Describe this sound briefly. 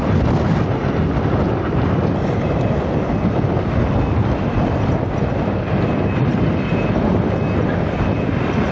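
Wind buffeting the microphone over the steady running of heavy earthmoving machinery: diesel excavators and articulated dump trucks at work.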